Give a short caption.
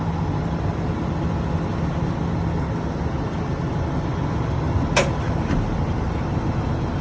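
Semi-truck diesel engine running steadily as the tractor slowly backs a trailer and converter dolly.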